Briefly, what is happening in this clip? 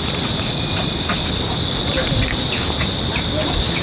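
Steady, shrill chorus of insects droning throughout, with a few scattered small clicks over it.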